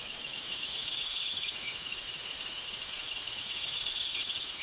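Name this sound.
howler monkey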